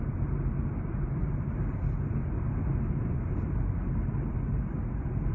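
Steady road and tyre rumble with engine noise inside a car cabin, cruising at highway speed.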